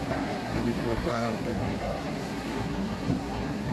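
People talking in the background over the steady low hum of an idling bus engine.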